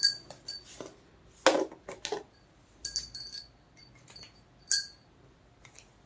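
A small metal object clinking with a clear, bell-like ring, struck about five times at uneven intervals. There is one duller knock about one and a half seconds in.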